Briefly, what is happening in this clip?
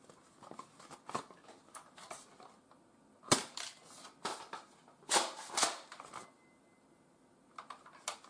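ASG Franchi SAS 12 spring-powered pump-action airsoft shotgun being worked and fired repeatedly: clusters of sharp clacks from the pump and action.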